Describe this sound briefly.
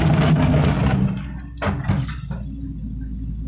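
Diesel engine of a Doosan DX140W wheeled excavator working under load, with dirt and rocks crunching and scraping as the bucket digs.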